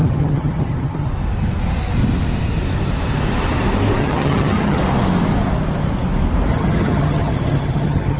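Wind buffeting the microphone, with an engine passing by that swells to a peak around the middle and fades away.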